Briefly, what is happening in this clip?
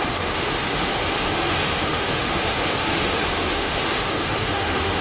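Steady rush of wind and choppy harbour water.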